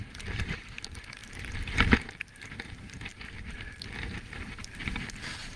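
Skis running through powder snow: a steady crackling hiss, with two louder swooshes, one at the start and one about two seconds in.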